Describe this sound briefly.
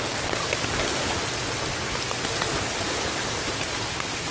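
Rain pattering steadily on a silnylon rain-poncho tarp overhead, with many scattered sharp ticks of drops.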